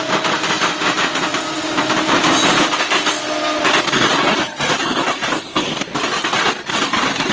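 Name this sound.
freight train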